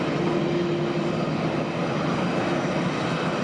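Jet engines of a taxiing Airbus A321 airliner at low taxi power: a steady, even engine noise with no change in level.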